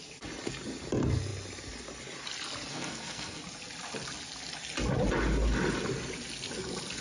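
Water running and splashing in a stainless steel kitchen sink as a plastic colander is handled under it, with a sharp knock about a second in and a louder gush of water a little after five seconds.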